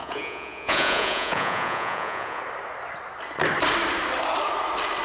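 Two loud thuds about three seconds apart as a weightlifter catches a loaded barbell with bumper plates, once about a second in and again near four seconds in, as he gets the bar overhead. Each time his feet stamp on the platform and the bar and plates clank, followed by a rattling, fading tail.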